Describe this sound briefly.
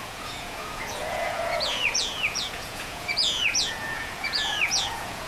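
Several birds faintly calling and singing together.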